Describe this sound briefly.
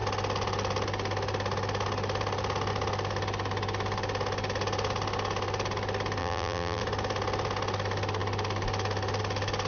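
Film projector running steadily: a constant mechanical whirr with a strong low hum beneath it.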